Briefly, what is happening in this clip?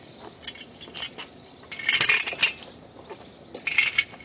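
Kick scooter's small hard wheels and deck rattling and scraping over rough pavement in irregular gritty bursts with sharp clicks, as it is ridden past.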